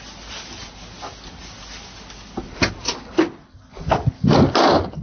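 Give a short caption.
A few sharp clicks and knocks over a faint low hum.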